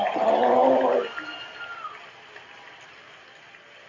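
A person's loud wordless exclamation at the start, lasting about a second, then fading to a low background.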